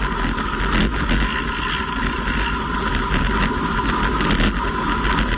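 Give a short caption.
Wind rushing over a Cycliq bike camera's microphone at about 50 km/h, a loud, steady, rumbling rush with a thin steady whine running under it.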